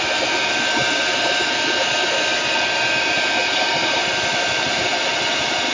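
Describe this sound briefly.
Handheld craft heat tool blowing hot air in a steady whooshing hiss, drying wet Color Burst watercolour pigment on paper.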